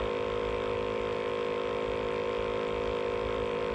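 A steady hum of several held tones, with a low uneven rumble beneath it.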